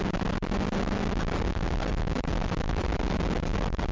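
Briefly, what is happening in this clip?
Onboard sound of a Skip Barber race car at speed, very loud and overloaded: the engine note holds steady under heavy wind and road roar.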